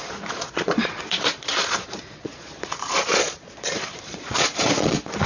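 Cardboard book-mailer box being torn open by hand, with irregular tearing and crinkling of the cardboard and packing; the loudest rips come near the end.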